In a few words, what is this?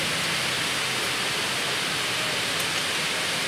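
background noise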